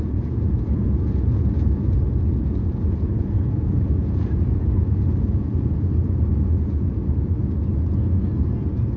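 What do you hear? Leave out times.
Airliner cabin noise during the landing rollout of a Boeing 787-9: a loud, steady low rumble of wheels on the runway, airflow over the raised spoilers and the engines.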